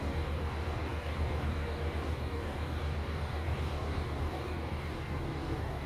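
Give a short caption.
RA2 diesel multiple unit standing with its diesel engine idling, a steady low drone.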